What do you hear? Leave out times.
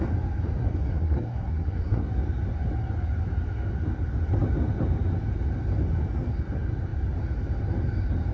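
E231-series electric commuter train running steadily at speed: a heavy rumble of wheels on rail, a steady whine of several held tones, and a few faint knocks.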